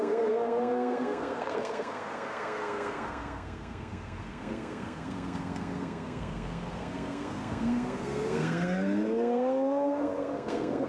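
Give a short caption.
Lamborghini Sián FKP 37's naturally aspirated V12 accelerating hard in a series of pulls, its pitch climbing steeply through the revs and dropping sharply at each upshift.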